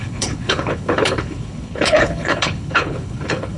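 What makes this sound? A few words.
trailing arm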